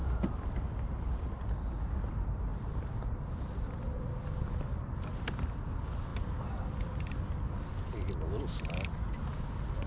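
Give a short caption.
Steady low wind rumble on the microphone while a spinning reel is cranked, retrieving a lure.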